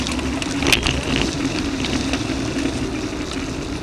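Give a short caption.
Bicycle rolling over rough, potholed asphalt: a steady rumble of tyre and frame noise.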